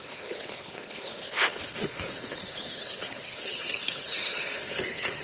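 Someone eating with a fork from a plate: a few faint, sharp clicks of the fork against the plate, the loudest about one and a half seconds in, over a quiet background hiss.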